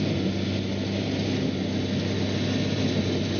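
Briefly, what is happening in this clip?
New Holland T7.210 tractor's six-cylinder diesel running steadily under load, pulling a Massey Ferguson 186 square baler at work.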